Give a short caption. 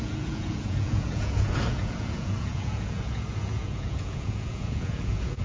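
Steady low road and engine rumble of a vehicle driving on a highway, heard from inside the cabin.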